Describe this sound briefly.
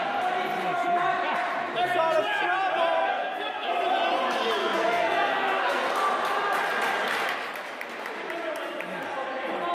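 A basketball bouncing on a gym floor amid many overlapping voices of players and spectators, all echoing in a large gymnasium.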